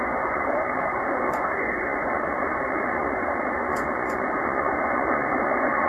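Receiver audio from a FlexRadio SDR on a 20-metre single-sideband channel: a steady hiss of static and hash, cut off above the narrow receive filter, with the weak station buried in it. A few faint clicks sound from the mouse working the AGC threshold slider, two of them close together about four seconds in.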